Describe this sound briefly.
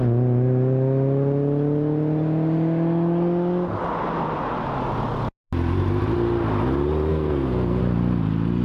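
A modified Mk3 Volkswagen Golf's engine runs at steady low revs.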